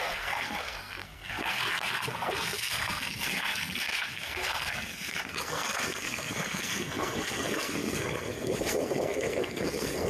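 Irregular splashing footsteps through shallow, grassy floodwater.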